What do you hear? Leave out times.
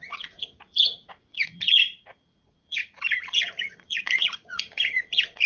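Pet budgerigars chattering: a continuous stream of short chirps and warbles.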